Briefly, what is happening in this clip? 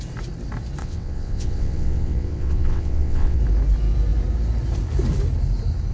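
Car driving.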